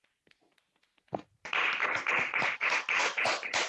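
Hand clapping from meeting participants, heard through a video call's audio. It starts about one and a half seconds in, after a near-silent gap and a single click, and then runs dense and irregular.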